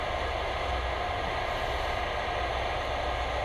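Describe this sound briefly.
Steady underwater machinery hum with a constant mid-pitched tone over a low rumble, picked up by a camera working along a ship's hull and propeller.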